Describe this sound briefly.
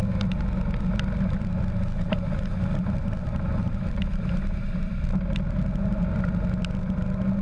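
Quad bike (ATV) engine running steadily as it rides through a flooded track, with water splashing around the wheels and sharp ticks of rain and spray hitting the camera.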